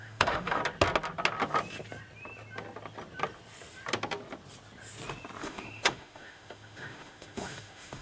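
Gutter rail trim strip being pressed by hand onto its retaining clips along a Jeep Cherokee XJ's roof drip rail. A quick run of clicks and knocks comes about half a second in, followed by scattered single clicks and taps as the trim is worked into place.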